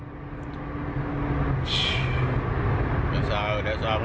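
Steady low rumble of a car driving, engine and road noise heard from inside the cabin, with a short hiss about two seconds in.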